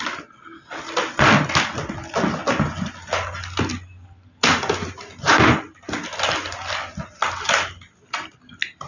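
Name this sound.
plastic strips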